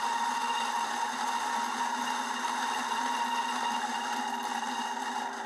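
Kopi Deva battery-powered flat-burr coffee grinder running at low speed, grinding beans through its Mazzer Super Jolly burrs: a steady motor whine over a grinding hiss.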